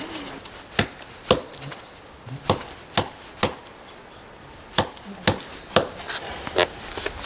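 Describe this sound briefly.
A small hatchet chops into a red cedar trunk at the base of a cut bark strip, working the bark loose from the wood.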